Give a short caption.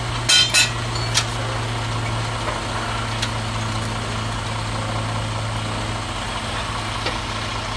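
A heavy engine idling steadily, with a few sharp metal knocks.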